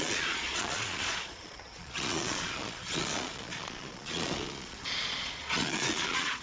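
Arrma Outcast 8S electric RC stunt truck driven on a dirt trail in short throttle bursts, its tyres spinning in the dirt, about one burst a second.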